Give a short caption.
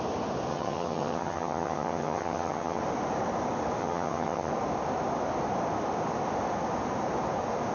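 Steady loud rush of aircraft engine and airflow noise heard from inside an airliner-type tanker in flight.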